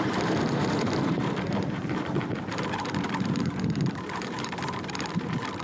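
Wind buffeting the microphone on a moving Doppelmayr detachable chairlift, over the lift's steady running hum, with two sharp clicks about a second and a half and two and a half seconds in.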